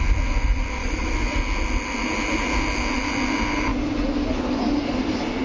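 Electric multiple-unit train rolling past with a steady high-pitched metallic squeal that cuts off suddenly about four seconds in, then the low hum of its electric drive over the rumble of the wheels.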